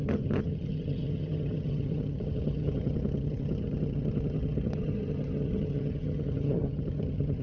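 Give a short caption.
Motocross bike engine running at an easy, fairly steady pace, with small rises and dips in revs, recorded close from on the bike.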